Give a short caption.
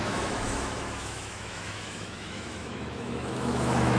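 Road traffic with a Chevrolet pickup truck driving past close by.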